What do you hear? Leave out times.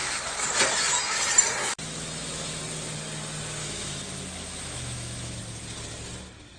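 Heavy multi-axle military truck driving past on a dusty track: loud engine, tyre and wind noise with scattered knocks.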